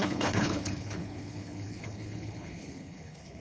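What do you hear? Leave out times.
Tracked hydraulic excavator's diesel engine running steadily, with repeated knocks and clanks as it works the soil.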